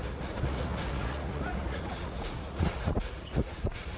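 Wind rumbling on the microphone of a GoPro Hero 8 carried while running, over steady outdoor street noise, with a few short low thumps about three seconds in.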